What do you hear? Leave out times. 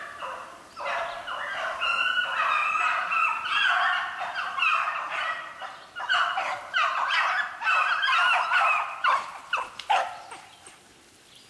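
A pack of hounds baying on a hare's track.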